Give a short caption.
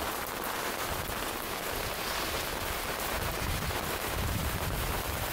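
Steady rain falling, an even hiss with scattered fine drop ticks.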